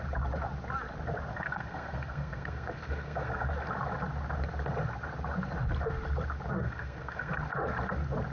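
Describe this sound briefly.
Double-bladed paddle strokes in calm sea water beside a sit-on-top kayak: irregular dips, splashes and drips, with low knocks and rumble from the kayak hull.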